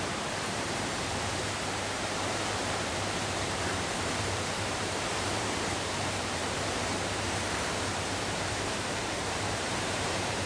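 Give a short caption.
Steady rush of water in a large aquarium tank, with a constant low hum underneath.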